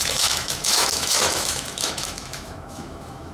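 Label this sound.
card pack wrapper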